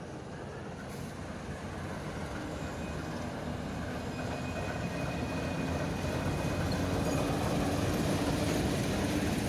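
TEM2 diesel-electric shunting locomotive running light at low speed, its diesel engine growing louder as it approaches and passes close by, loudest near the end. A faint thin whine rises over it for a few seconds midway.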